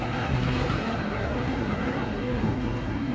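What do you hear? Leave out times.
A vehicle engine running steadily with a low hum.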